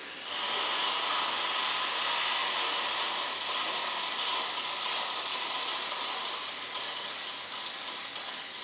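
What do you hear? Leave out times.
Steam hissing through the Java WSD18-060 coffee machine's cappuccino frother as it draws milk up a tube from the jug and foams it into the cup.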